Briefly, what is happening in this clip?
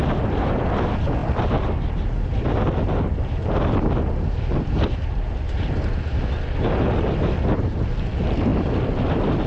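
Wind buffeting the camera microphone while riding a road bike at speed: a loud, steady, gusty rumble.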